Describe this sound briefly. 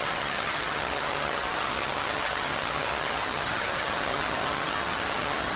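Steady rushing of wind and airflow over the onboard camera of a Volantex Evolution 2600 glider in flight, with a faint steady hum of a few tones underneath.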